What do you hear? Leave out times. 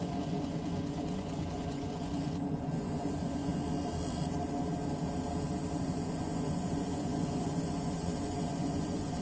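Fiber laser engraver marking a metal handcuff, making many fast passes over the same shape: a steady, rapid mechanical buzzing that holds unchanged throughout.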